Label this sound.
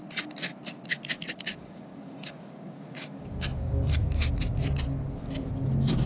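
deburring tool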